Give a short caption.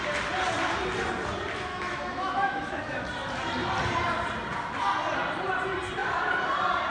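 Chatter and calls of many people echoing in a large gymnasium.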